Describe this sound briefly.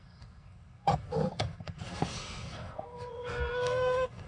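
Chickens calling.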